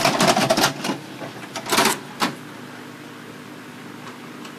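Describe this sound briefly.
A VHS cassette going into a VCR.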